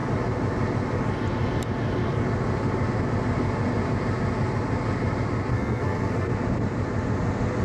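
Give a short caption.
Steady drone of a ferry's engines, with many steady hum tones under a rushing noise.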